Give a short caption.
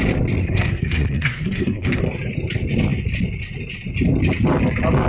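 Farm tractor engine running steadily as the tractor is driven, heard from the driver's seat.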